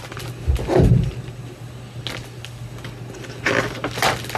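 Handling of a hardcover picture book: a dull knock about a second in, then a quick rustle and flick of paper pages being turned near the end.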